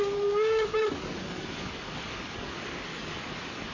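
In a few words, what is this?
steam whistle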